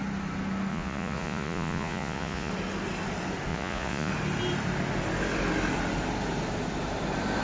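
Road traffic: a bus engine running as it pulls away, then a light truck passing close with its engine running, over steady traffic noise. Motorcycles approach near the end, and the level swells as they come close.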